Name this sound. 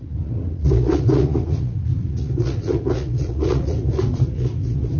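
rolling pin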